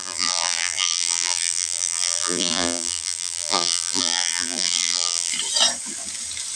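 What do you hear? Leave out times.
Metal spatula stirring spiced chopped carrots, onion and egg as they fry in oil in a kadai, with a steady sizzle and sharp clicks now and then as the spatula strikes the pan.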